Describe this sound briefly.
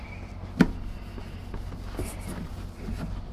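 Plastic housing parts of a Zero G F3D vacuum being handled on a workbench.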